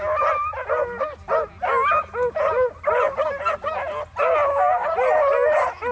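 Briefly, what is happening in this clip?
A pack of beagles baying on a rabbit's scent trail.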